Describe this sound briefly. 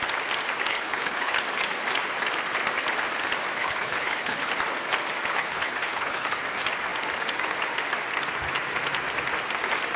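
Steady applause from an audience and the performers, many hands clapping at once without a break.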